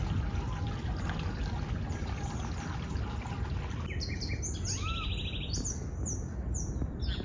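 Water trickling from a stone sphere garden fountain, with birds chirping faintly over it. About four seconds in the water sound falls away and a run of louder bird calls follows: quick whistled notes falling in pitch and a short buzzy trill.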